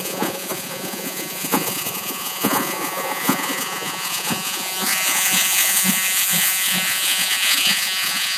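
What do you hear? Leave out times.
Southern Railway U class 2-6-0 steam locomotive moving slowly past at close range.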